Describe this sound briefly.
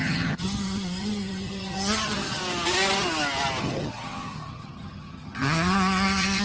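Dirt bike engines revving on a motocross track, the pitch rising and falling with the throttle.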